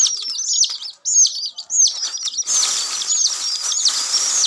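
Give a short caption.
A group of young domestic chicks peeping continuously, with many rapid, high chirps overlapping.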